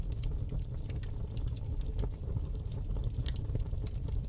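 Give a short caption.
Wood fire burning: a steady low rumble under many sharp crackles and pops at irregular intervals.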